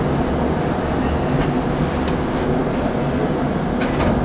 Court-St.-Étienne, Belgique - Fortis bank
Paying Anders, in Norway, in aim to buy a binaural microphone ;-) In first, you can hear my bank extracts. People are entering and doing the same near me. After, you can here me doing the payment. This sound is very common here in Belgium because banks are clearly unfriendly and we have to do everything by ourselves.